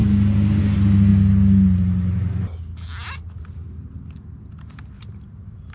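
A steady low mechanical hum, like a nearby motor or engine running, cuts off suddenly about two and a half seconds in. About half a second later comes a short rasp of a plastic zip tie being pulled tight through its ratchet, followed by a few faint clicks.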